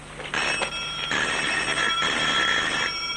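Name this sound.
doorbell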